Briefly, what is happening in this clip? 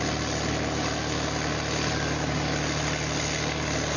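Heavy eight-wheeled military truck's diesel engine running steadily under load as it pulls a heavy trailer through sand.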